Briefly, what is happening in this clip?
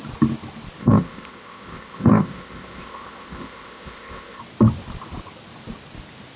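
Kayak paddling: a few irregular dull thumps from the paddle strokes.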